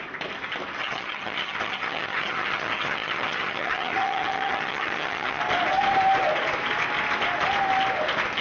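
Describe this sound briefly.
Audience applauding: a dense patter of many hands clapping.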